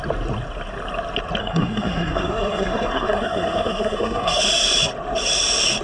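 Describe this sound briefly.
Scuba diver breathing through a regulator underwater.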